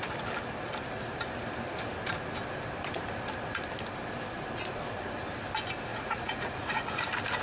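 Dry cherry wood chips handled and dropped into a metal smoker box: faint scattered clicks and rattles of wood on wood and metal, growing busier near the end as the box is packed and its slotted lid is set on.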